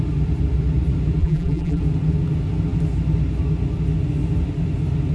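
Steady low diesel engine rumble heard from inside a truck cab, even and unbroken.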